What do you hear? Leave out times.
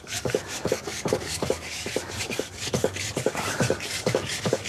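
Hand sanding with wet-and-dry (about 400 grit) sandpaper rubbed back and forth over a clothes dryer's idler post, smoothing the grippy surface that had made the idler stick.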